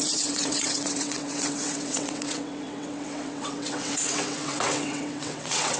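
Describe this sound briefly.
Hands fitting a fabric seat pad onto a high chair frame: velcro straps and fabric rustling and crackling, with several sharp clicks and knocks against the frame. A steady low hum runs underneath.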